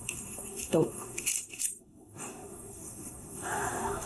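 Two sharp plastic clicks from a hard-plastic action figure's clamp accessory being worked by hand, followed by quieter handling noise.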